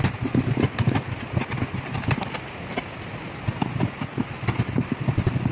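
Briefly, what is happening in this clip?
Hands and a small tool working on a classical guitar's top around the bridge: irregular light clicks, taps and rubbing.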